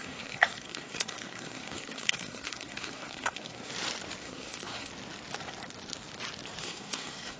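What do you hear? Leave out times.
Newly lit campfire of twig kindling and split oak crackling, with many sharp pops.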